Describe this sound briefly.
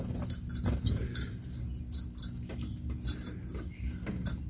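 Canaries bathing in a shallow metal water bowl.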